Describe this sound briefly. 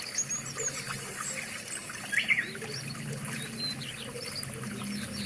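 Nature ambience: water trickling, with scattered short bird chirps and a low rumble that swells and fades. The sound cuts out briefly several times.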